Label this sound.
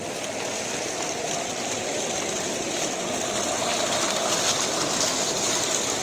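fountain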